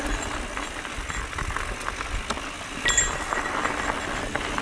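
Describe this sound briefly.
Mountain bike ridden on a dirt and rock trail, heard close up: tyre noise with many small clicks, knocks and rattles from the bike over bumps.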